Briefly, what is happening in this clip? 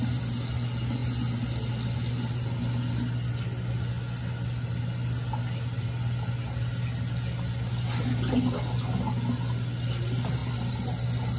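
Bathroom sink tap running steadily into the basin while a clay face mask is washed off with a washcloth, over a steady low hum.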